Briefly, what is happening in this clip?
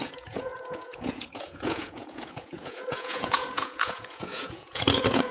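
Pani puri being eaten close to the microphone: crisp puri shells cracked open with the fingers and crunched in the mouth, with wet chewing. The crackling comes in clusters.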